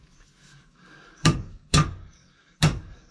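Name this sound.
hammer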